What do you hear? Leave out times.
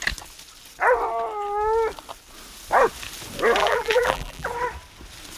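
Hunting dogs baying on the trail of a wild boar: drawn-out howling bays broken by runs of short, sharp barks.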